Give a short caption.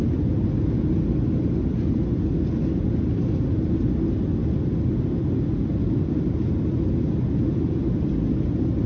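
Steady low rumble of a Boeing 737-700's CFM56-7B engines and airflow heard inside the cabin, with a faint steady hum above it.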